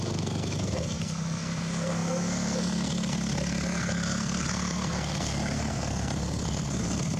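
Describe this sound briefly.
Off-road motorcycles riding past one after another, their engines running loudly and without a break. The pitch slides up and down as the bikes rev and pass.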